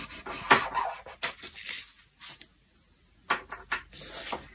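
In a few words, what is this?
pen writing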